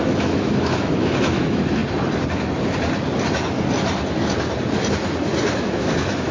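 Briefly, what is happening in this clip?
Freight cars rolling past close by, with a steady rumble and the wheels clicking over rail joints.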